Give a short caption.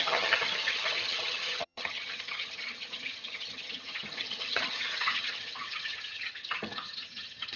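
Marinated chicken pieces deep-frying in hot oil in a wok.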